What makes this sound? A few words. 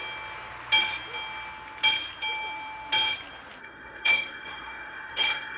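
crossing bell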